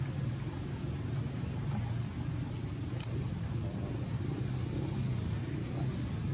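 Steady low rumble with a brief sharp click about three seconds in.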